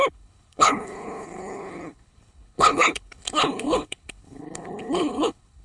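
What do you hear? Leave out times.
Puppies crying out from their den.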